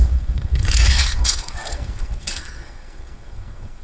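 A metal tape measure being pulled out and set against a car tire, with two short rattling scrapes about a second and two and a half seconds in, over a low handling rumble on the microphone.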